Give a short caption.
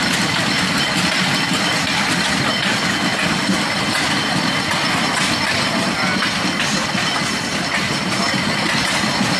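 Outdoor ambience of indistinct voices and a running engine.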